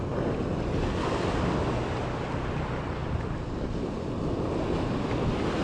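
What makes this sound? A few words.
ocean waves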